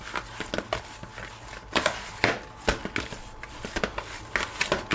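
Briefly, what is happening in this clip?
75% hydration pizza dough being kneaded briefly by hand, with irregular wet slaps, squelches and knocks.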